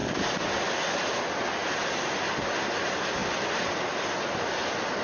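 Ocean surf: a steady rushing wash of waves, with wind.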